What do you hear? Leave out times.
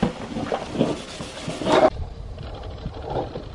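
Rubber-gloved hands scrubbing a rice cooker's stainless steel and plastic lids in a tub of soapy water: irregular rubbing strokes and water sloshing.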